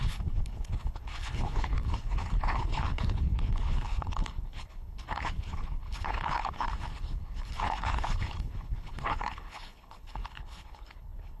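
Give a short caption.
Wind buffeting the microphone, with scraping and knocking as the camera is handled and set down on stony gravel ground.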